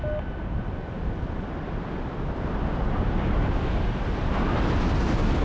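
Airflow buffeting the microphone of a paraglider pilot in flight, a steady low rumble that grows louder and hissier from about four and a half seconds in. Right at the start, two short beeps from the flight instrument's variometer.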